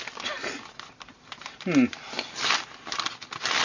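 A small white paper-and-plastic RS Components packaging bag crumpled and crinkled in the hands, rustling on and off and loudest in the last second and a half.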